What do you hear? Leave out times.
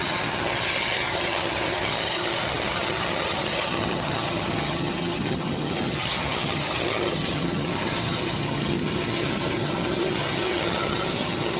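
Airliner engines running loudly and steadily as a dense rushing noise.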